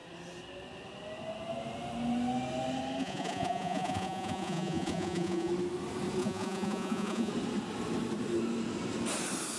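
Aichi Loop Railway 2000 series electric train pulling away from the platform and accelerating. Its traction motors whine in several tones that rise slowly in pitch, over a steady rumble of wheels on rail. About nine seconds in, a loud hiss starts and lasts about two seconds.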